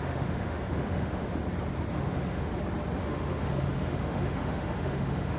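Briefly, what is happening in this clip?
Car ferry underway: a steady low engine hum under a constant rushing noise from the churning stern wake and wind.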